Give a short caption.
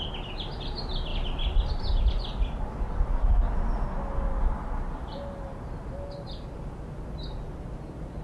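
Small birds chirping and twittering in quick runs of high notes over a steady outdoor ambience.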